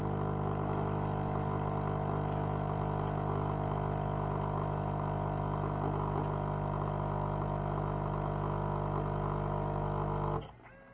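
Nescafé Dolce Gusto Circolo capsule machine's pump buzzing steadily as it forces hot water through a milk capsule, streaming milk into the glass. It cuts off abruptly about ten seconds in as the milk dose finishes.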